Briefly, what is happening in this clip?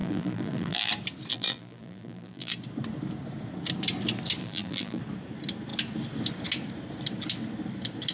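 Plastic pipe fittings and tools being handled and set down: many short, sharp clicks and clinks, with a few louder knocks, over a steady low hum.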